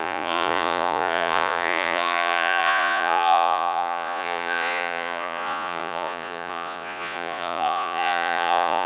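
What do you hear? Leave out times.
Indistinct voices of players and spectators calling and chattering, echoing in a gymnasium, with scattered knocks of sticks and ball on the hardwood floor.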